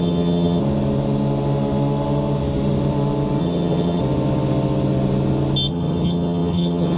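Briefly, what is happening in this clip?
Kawasaki ZX-6R sport bike's inline-four engine running under way.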